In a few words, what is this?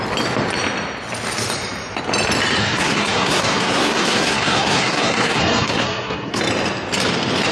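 clattering objects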